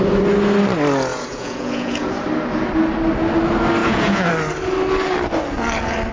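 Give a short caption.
Sports car engines at high revs on a race track. Their pitch climbs and drops sharply through gear changes several times as cars pass, with more than one car heard at once.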